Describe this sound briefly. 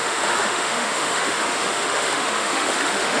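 Shallow river rapids rushing over rocks: a steady hiss of fast water.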